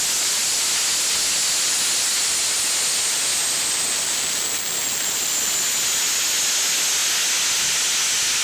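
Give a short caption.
Lycoming LTS101 turboshaft engine running just after light-off.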